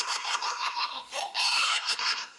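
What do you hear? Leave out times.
Hearty, high-pitched human laughter in long bursts, each a quick run of pulses, with short breaks between them.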